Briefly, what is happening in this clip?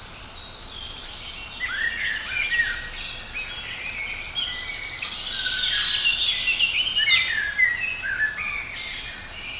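Several songbirds singing at once in a continuous chorus of overlapping chirps and warbles.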